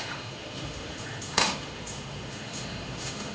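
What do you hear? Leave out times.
A spatula knocking and scraping against a steel wok while stir-frying shrimp and vegetables.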